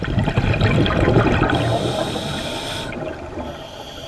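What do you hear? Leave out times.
Scuba diver breathing through a regulator underwater.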